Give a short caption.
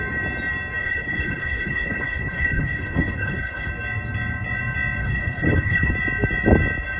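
Street traffic with a car passing and its engine note rising and falling.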